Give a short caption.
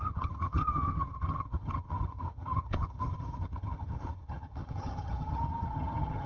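Kawasaki Z400 (399 cc parallel twin) motorcycle riding at steady city speed, with heavy wind rumble on the microphone and a steady high whine that drifts slowly up and down.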